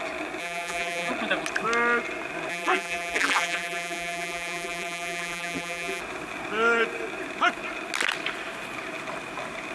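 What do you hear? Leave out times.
Training-field sound of an American football practice.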